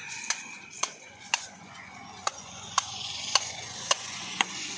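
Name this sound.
knife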